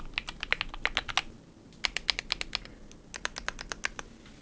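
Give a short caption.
Typing on a Luminkey Magger 68 HE Hall effect keyboard, its switches, plate and PCB dampened with layers of silicone: soft, quiet keystrokes in a fast steady run.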